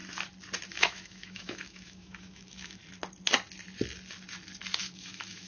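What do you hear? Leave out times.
Plastic bubble wrap being pulled off and crumpled by hand from around a coin capsule: irregular crinkling and crackling, with short sharp crackles scattered through.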